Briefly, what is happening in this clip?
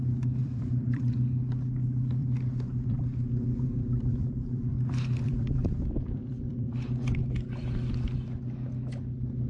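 Watersnake electric trolling motor running steadily on the kayak, a constant low hum with a few light knocks and clicks over it.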